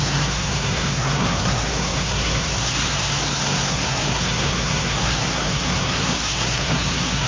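Pressure washer running with a wheeled rotary surface cleaner spraying onto pavement: a steady low hum under a loud, even hiss of water spray.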